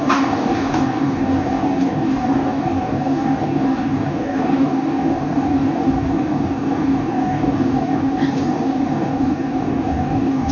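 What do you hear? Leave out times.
A steady mechanical drone with a constant low hum, like an appliance motor running, with a few faint clicks.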